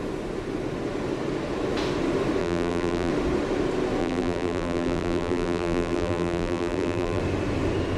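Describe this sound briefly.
R160 subway car accelerating out of a station, heard from inside the car.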